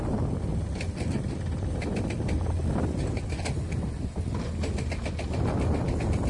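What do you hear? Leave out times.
Hydraulic excavator's diesel engine running under load as it digs and loads limestone rock into a dump truck: a steady low drone with scattered sharp knocks and clatter of rock.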